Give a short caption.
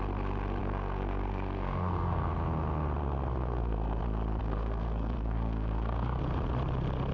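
Racing kart engine heard from the driver's seat at racing speed, its pitch rising on the straights and falling as it slows for corners.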